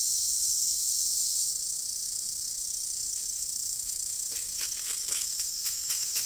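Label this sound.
insects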